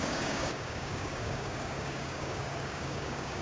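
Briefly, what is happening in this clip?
Rushing water of a watermill: water pouring from above onto the buckets of the overshot wheel and falling down the stepped mill race.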